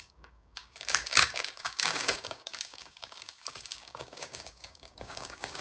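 Crinkly packaging of a pack of rub-on transfer sheets being opened and the sheets worked out of it. A few light ticks come first, then steady crinkling and rustling from about a second in.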